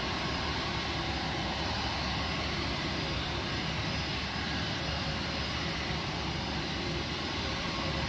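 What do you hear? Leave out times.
Jet engines of a Boeing 787-9 airliner running steadily on the ground: an even rushing noise with a faint high whine.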